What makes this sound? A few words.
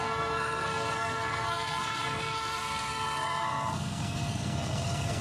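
train horn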